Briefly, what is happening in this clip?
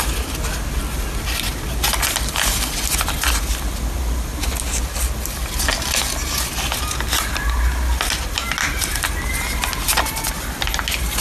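Paper crinkling and rustling as a piece of a KFC french fries paper bag is folded and creased by hand, with faint irregular crackles as the folds are pressed in.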